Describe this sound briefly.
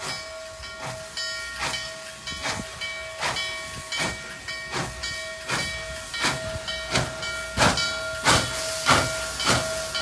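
Norfolk & Western J-class 4-8-4 steam locomotive 611 approaching, its exhaust chuffs and steam hiss growing louder as it nears, over a steady whine that holds one pitch throughout.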